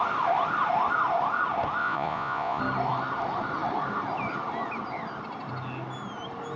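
Fire engine siren sounding in a fast rising-and-falling yelp, about two sweeps a second, fading over the last few seconds.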